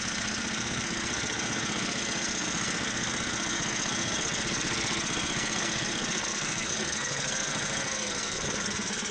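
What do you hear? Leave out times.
Briggs & Stratton 16 hp single-cylinder, cast-iron-bore engine driving a 4 kW generator, running steadily at its governed 1800 rpm.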